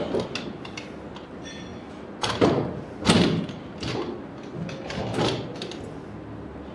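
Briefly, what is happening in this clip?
Clunks and scrapes of a light-alloy rear motorcycle paddock stand being set under the swingarm and shifted on its small wheels. Several separate knocks.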